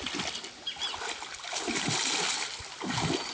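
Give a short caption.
A man plunging into a pond to grab fish by hand: a splash of water as he goes under.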